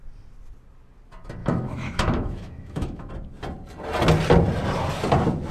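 Steel slide gate of a gravity wagon's unloading chute scraping and rattling in its metal track as it is pushed in and pulled by hand, in repeated strokes starting about a second in.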